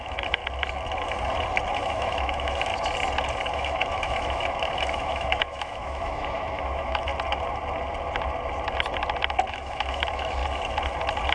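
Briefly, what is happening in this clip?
Wind buffeting the microphone of a moving action camera, with a steady hum of travel along a paved path and a few brief dips.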